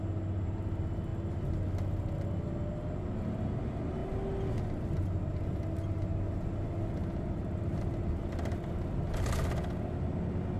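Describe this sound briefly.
Isuzu Erga CNG city bus heard from inside its cabin as it accelerates and runs along, with a low rumble and a whine that climbs, holds steady and slowly falls away.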